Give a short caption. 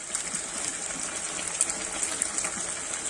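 Spaghetti and diced pancetta sizzling in a hot frying pan as a ladle of starchy pasta water is poured in and the pasta is stirred with a wooden spoon.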